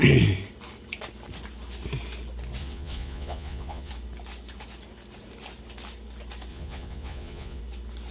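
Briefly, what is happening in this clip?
Two dogs eating a sandwich off its paper wrapper: irregular small chewing, licking and smacking sounds with the paper crinkling under their muzzles.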